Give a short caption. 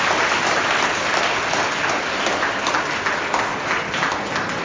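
Large audience of students applauding, many hands clapping together.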